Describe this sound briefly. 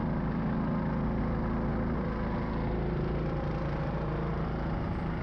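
Homemade snow vehicle's 20-horsepower engine, driven through a CVT, running steadily under load as the machine ploughs through deep snow.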